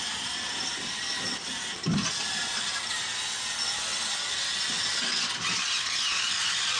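Small toy car's motor and gears whirring steadily as it drives across carpet, with a dull thump a little over one and a half seconds in.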